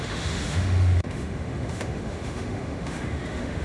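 Outdoor street traffic noise: a steady rumble of passing vehicles, with a brief low hum just before a second in.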